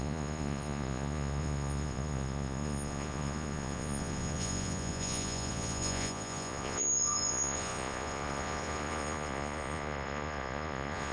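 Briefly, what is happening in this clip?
Kenworth T800 semi truck's diesel engine running as it pulls a loaded lowboy trailer.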